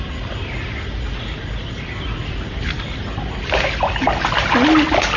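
A hooked fish splashing and thrashing at a pond's surface on the line: a quick run of splashes begins about two-thirds of the way through and lasts a couple of seconds, over a steady outdoor background.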